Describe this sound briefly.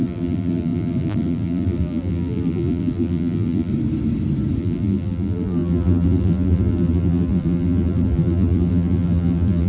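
Steady, low-pitched engine and airflow noise of a Boeing 777-200 airliner on its landing approach, heard inside the passenger cabin.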